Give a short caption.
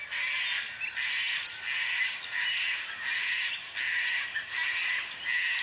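Dawn chorus of many birds calling at once, a dense rapid chatter.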